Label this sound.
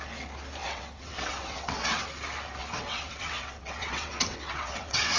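stirring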